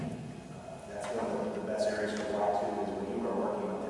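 Only speech: a man talking.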